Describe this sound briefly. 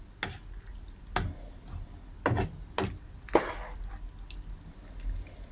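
Wooden spoon stirring spinach rice in a pot, giving faint, irregular knocks and clicks against the pot, about ten over the stretch.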